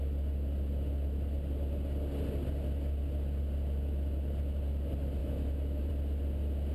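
Cessna 152's four-cylinder piston engine and propeller droning steadily, heard inside the small cockpit in flight.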